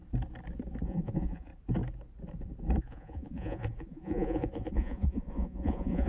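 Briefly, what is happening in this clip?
Muffled underwater rumbling and knocking in irregular bursts, from a spearfisher's movement and the handling of the speargun, picked up by the diver's camera underwater.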